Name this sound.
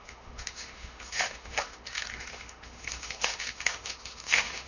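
card wrapper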